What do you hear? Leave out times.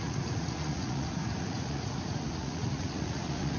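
Steady rushing background noise with a low rumble underneath, unchanging throughout, with no distinct calls or knocks standing out.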